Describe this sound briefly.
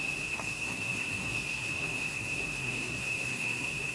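Crickets trilling in one steady, unbroken high tone.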